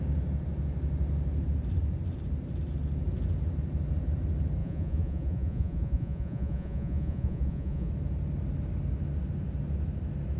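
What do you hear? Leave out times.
Inside the cabin of a 2010 Volvo 8500 B12BLE bus at steady motorway speed: a low, steady engine drone from the rear-mounted Volvo D12 straight-six diesel, mixed with tyre and road noise. It stays at an even level throughout, with no gear changes or braking.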